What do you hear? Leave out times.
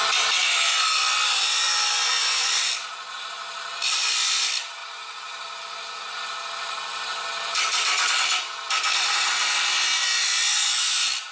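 Abrasive cut-off saw running steadily.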